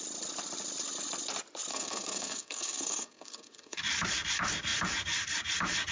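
Oiled sandpaper rubbed by hand back and forth along a steel knife blade during finish sanding. It is a steady hiss at first, broken by a few short gaps, then from about four seconds in a regular run of scraping strokes, about three a second.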